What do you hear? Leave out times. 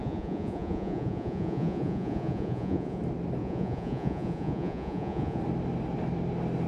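Stockholm Metro C14 car running through a tunnel, heard from inside the passenger car: a steady rumble of wheels on rail.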